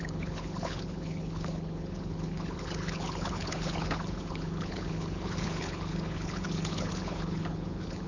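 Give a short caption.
An engine drones steadily at a constant pitch, with water noise and small knocks over it.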